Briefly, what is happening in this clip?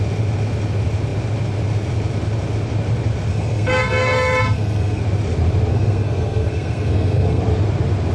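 Interior of a NABI 40-SFW transit bus under way: steady low rumble of its Cummins ISL9 diesel engine and road noise.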